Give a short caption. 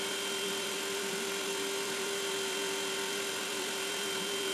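Makera Z1 desktop CNC spindle running with a steady whine while a 90-degree chamfer bit cuts the edges of a wooden workpiece held in the rotary fourth axis, with a faint hiss of cutting.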